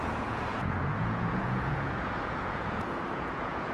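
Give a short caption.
Steady road traffic noise.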